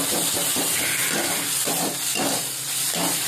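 A spatula scraping and stirring onion paste around an aluminium kadai as it sizzles in hot oil, in a quick, uneven run of scrapes. The paste is frying down to the point where the oil separates from it.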